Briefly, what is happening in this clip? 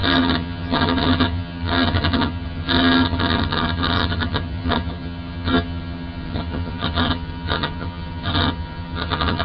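Irregular rattling clicks, like a typewriter clattering, over a steady electrical hum.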